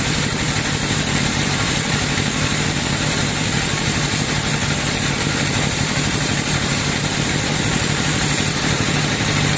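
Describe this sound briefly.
Large band sawmill running steadily as its blade cuts lengthwise through a teak log, a constant machine drone with a thin high whine over it.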